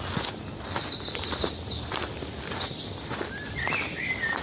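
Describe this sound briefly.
Several songbirds singing at once.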